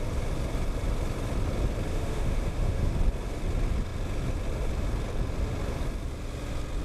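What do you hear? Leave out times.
Suzuki GSX-8S's 776 cc parallel-twin engine running while the motorcycle is ridden on the road, with heavy wind rumble on the microphone.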